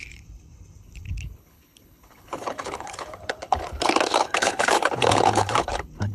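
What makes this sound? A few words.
toy car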